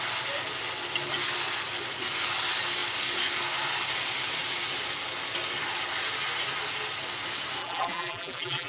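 Chicken and potato curry sizzling in a black kadai while a metal spatula stirs and scrapes through it. A few sharp clinks of the spatula on the pan come through over the steady hiss.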